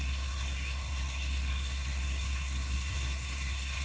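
Milwaukee M18 cordless 18-volt air compressor running steadily, pumping air through its hose into a truck tire through a chuck held on the valve.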